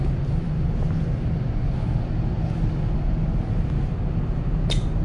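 Wind buffeting the microphone on an open ship's deck: a steady low rumble, with one brief high squeak near the end.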